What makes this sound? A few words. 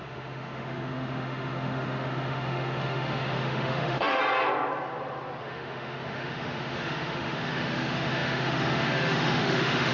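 freight train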